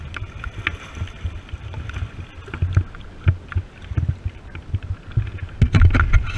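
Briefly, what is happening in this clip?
Kayak paddle strokes in calm water: the blades dip and drip, with small clicks and knocks on the boat.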